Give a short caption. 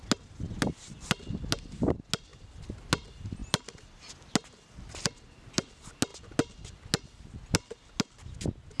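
Basketball being dribbled on an outdoor hard court.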